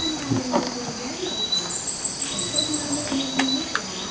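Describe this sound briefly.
Tropical forest insects droning steadily at a high pitch.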